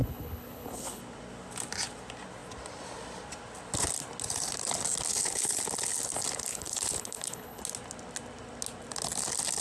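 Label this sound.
plastic packet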